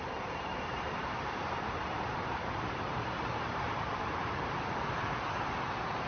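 CTA 7000-series 'L' rapid-transit train pulling out of the station: a steady rumble of wheels and running gear that grows slightly louder.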